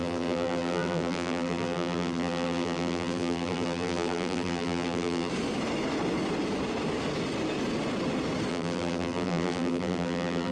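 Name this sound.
freight train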